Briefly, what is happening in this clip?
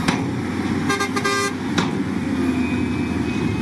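Diesel engines of a dump truck and an SDLG L956H wheel loader running, rising and falling in pitch as they work.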